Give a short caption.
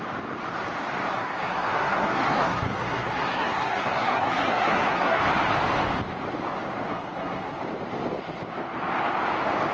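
Traffic on a dual carriageway passing below.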